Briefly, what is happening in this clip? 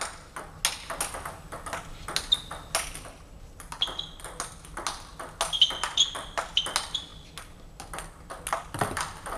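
Table tennis rally.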